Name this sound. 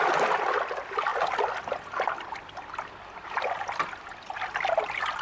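water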